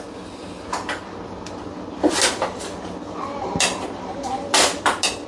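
Small metal bolts and nuts clinking against the metal top of a wood stove as they are picked up and gathered, a handful of sharp irregular clicks, the loudest near the end.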